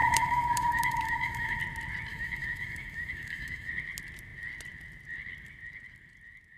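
The closing fade of an ambient audio track: a steady chirring chorus, a long high held tone that soon fades, and scattered sharp clicks, all dying away to silence near the end.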